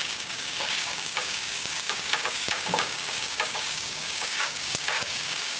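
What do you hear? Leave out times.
Rice noodles and broccoli sizzling in a hot frying pan with a steady hiss while being stir-fried, the spatula scraping and tapping against the pan now and then.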